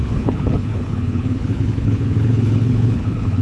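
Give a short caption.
CFMOTO 450MT's parallel-twin engine running under way.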